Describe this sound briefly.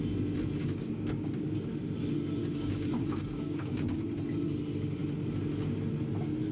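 Excavator's diesel engine running steadily, heard from the operator's cab, with scattered clanks and rattles as the arm and bucket work.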